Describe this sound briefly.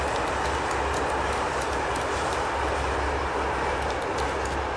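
Steady low rumble and hiss of a moving train carriage heard from inside, with occasional faint ticks.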